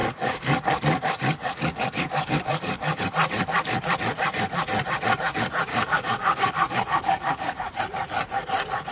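Folding hand saw cutting into a wooden log with quick, even back-and-forth strokes.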